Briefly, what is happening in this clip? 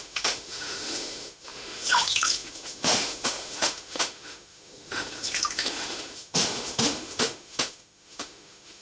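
Water flicked from a wet brush spattering onto dry sand-cement mortar in a shower-pan bed, in irregular runs of sharp splashes. The dry mix is being wetted so it can set before it is floated.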